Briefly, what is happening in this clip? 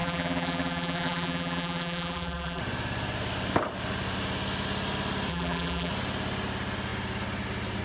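Homemade bandsaw sawmill's engine running steadily.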